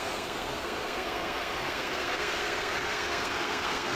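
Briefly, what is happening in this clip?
Airbus A330's Rolls-Royce Trent jet engines rushing during its landing rollout.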